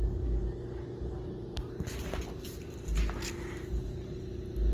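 Phone microphone handling noise: low rumbling thumps and one sharp click as the phone is moved and turned, over a faint steady hum.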